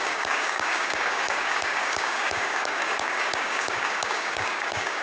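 Audience applauding, with one person clapping close to the microphone in an even beat of about three claps a second. The close claps stop near the end while the rest of the applause carries on and begins to fade.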